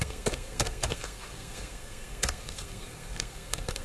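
Computer keyboard typing: a quick run of irregular keystrokes in the first second or so, then a few scattered key presses later.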